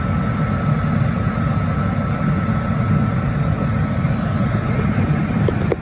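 Ford Triton gas engine in a 2004 F250 idling steadily, with a faint high whine that stops about four and a half seconds in. Two sharp clicks come near the end.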